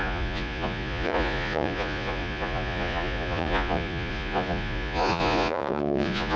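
Hands screwing a beer line fitting onto the back of a tap shank in a fridge door: scattered light clicks and knocks, then a louder stretch of rattling clatter about four and a half seconds in.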